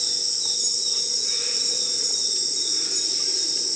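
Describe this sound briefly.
Dense insect chorus in rainforest: a steady, high-pitched shrill that never lets up.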